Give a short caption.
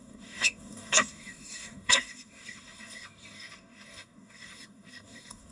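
Peregrine falcons calling in the nest box.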